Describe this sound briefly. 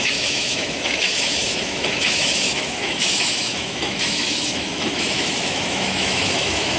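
Candy production line machinery running with a steady mechanical noise.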